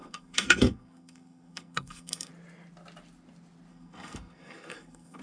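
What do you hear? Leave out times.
Handling sounds.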